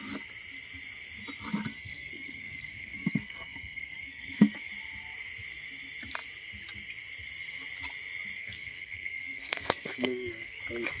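Steady chorus of night crickets trilling, with scattered short knocks and rustles close by, one sharp knock about four seconds in.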